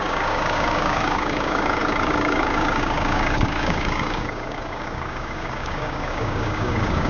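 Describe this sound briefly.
Renault Master's 2.3-litre M9T four-cylinder turbo-diesel idling steadily during an engine test.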